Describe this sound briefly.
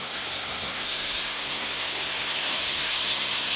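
Waterfall pouring into its plunge pool.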